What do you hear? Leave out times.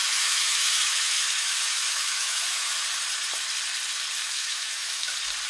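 Blackened grouper fillet sizzling in hot fat in a stainless-steel skillet: a steady hiss that slowly eases.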